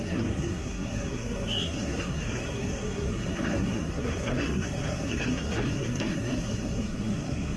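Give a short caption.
Hitachi ZX350 excavator's diesel engine running steadily as it loads sand into a dump truck, with a series of short, sharp clanks and knocks from the bucket and its linkage as it dumps and swings, three of them louder than the rest.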